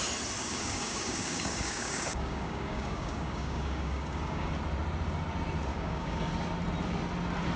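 Noto Railway diesel railcar arriving at a station platform; then, after an abrupt cut about two seconds in, heard from inside the cabin: the diesel engine's low hum with a tone that slowly rises as the railcar gathers speed.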